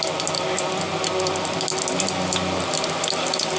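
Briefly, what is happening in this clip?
Battered enoki mushrooms deep-frying in hot oil: a steady sizzle full of quick small crackles and pops.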